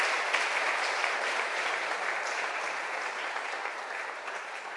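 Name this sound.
audience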